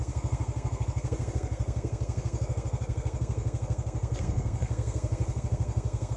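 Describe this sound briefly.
Small motorcycle engine running steadily as the bike rides along, heard from the pillion seat.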